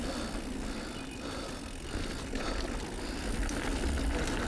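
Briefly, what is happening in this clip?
Diamondback Release 3 mountain bike riding over dirt singletrack: tyres rolling, a low wind rumble and rattles from the bike.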